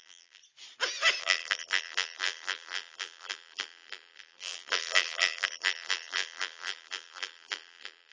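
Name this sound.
laughter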